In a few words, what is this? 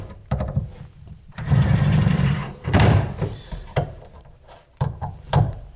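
cordless drill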